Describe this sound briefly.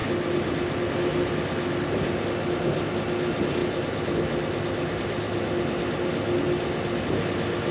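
Water jet from a pressure-washer wand spraying a concrete mixer truck's wheels and underside, a steady hiss over a constant engine hum that does not change pitch.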